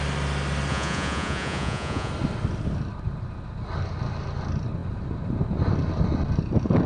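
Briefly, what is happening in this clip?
A boat engine running steadily at a low, even speed.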